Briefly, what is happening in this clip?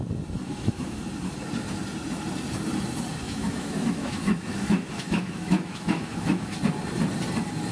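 GWR Prairie tank steam locomotive 5199 working past.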